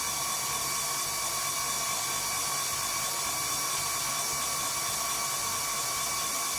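Electric stand mixer motor running steadily, driving a pasta roller attachment as a sheet of egg pasta dough passes through the rollers; a steady, even whine.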